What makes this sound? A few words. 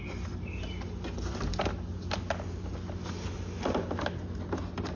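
hand tinkering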